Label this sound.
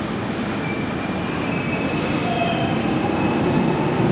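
train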